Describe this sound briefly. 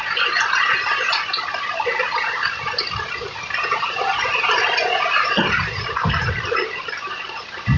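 Heavy rain falling steadily on trees, leaves and wet ground, a dense even hiss.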